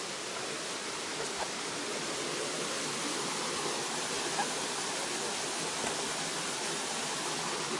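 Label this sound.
waterfall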